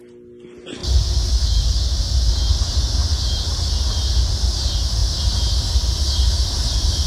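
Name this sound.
outdoor ambience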